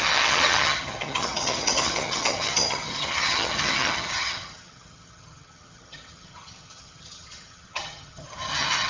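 Metal-on-metal rubbing and scraping at the X-axis end of a Bridgeport-type milling machine's table as the handwheel and micrometer dial are worked by hand. The counter wheel (micrometer dial) is rubbing, a sign that it needs one more shim. The scrape runs for about five seconds, drops away, and returns briefly near the end.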